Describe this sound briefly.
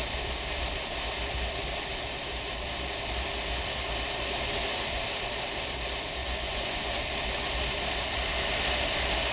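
Riding noise from a moving motorcycle: wind rushing and buffeting over the camera's microphone, with engine and road noise underneath.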